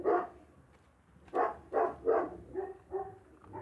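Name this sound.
dog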